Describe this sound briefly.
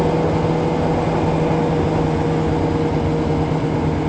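Polaris two-stroke snowmobile running at steady trail speed, its engine tone and track noise loud and even.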